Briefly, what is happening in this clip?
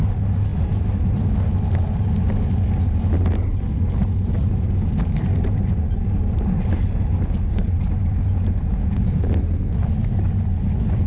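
Wind buffeting the microphone of an action camera on a road bicycle at racing speed, mixed with road and tyre noise. It makes a loud, steady low rumble, broken by a few sharp ticks.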